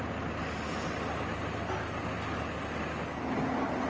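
A heavy vehicle's engine idling, a steady low hum, with street traffic behind it.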